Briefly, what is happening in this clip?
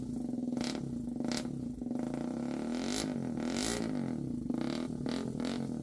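Hero Karizma XMR 210's single-cylinder engine catching and running through a custom full-system bend-pipe dual exhaust with aftermarket silencers.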